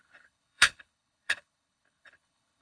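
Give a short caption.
Bench handling of a lock cylinder: irregular clicks and knocks of metal and plastic.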